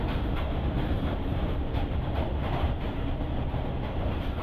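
Passenger train running across a steel girder railway bridge, heard from inside the carriage: a steady, loud rumble of wheels on rails.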